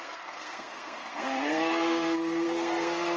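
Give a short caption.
Several motoball dirt-bike engines revving on the pitch.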